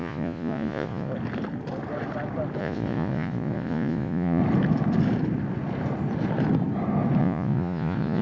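Indistinct voices of people talking over a steady low rumble, which grows a little louder about halfway through.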